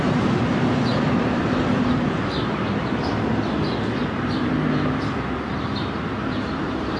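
Small birds chirping in short, high calls about twice a second over a steady low outdoor hum.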